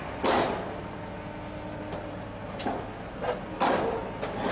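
Excavator-mounted Promove SC2200 hydraulic scrap shear cutting a steel guardrail post, with sharp metal cracks and bangs as the jaws bite through. The loudest crack comes about half a second in, and a cluster follows near the end, over the steady hum of the excavator running.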